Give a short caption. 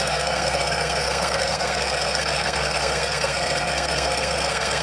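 PZL M-18 Dromader's ASz-62IR nine-cylinder radial engine idling steadily after starting.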